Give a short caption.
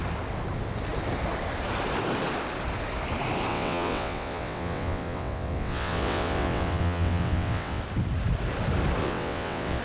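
Wind buffeting the microphone over small waves washing on the shore.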